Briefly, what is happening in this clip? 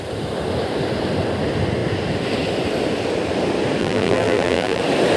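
Sea surf breaking and washing up the beach, swelling and easing, with wind buffeting the microphone.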